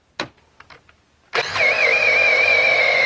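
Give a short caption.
Hilti SF 6H-A22 cordless drill boring a 1.5-inch self-feed wood bit into pressure-treated timber.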